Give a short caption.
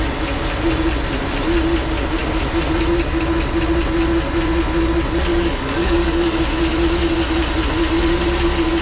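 Gasoline marine inboard engine running steadily at idle just after a cold start, with a steady low hum over its rumble.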